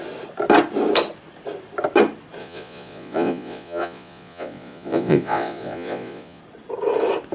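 Hand-threading a Singer Heavy Duty sewing machine: thread rubs as it is drawn out under the presser foot and across the metal needle plate, with a few scattered light clicks from handling the machine.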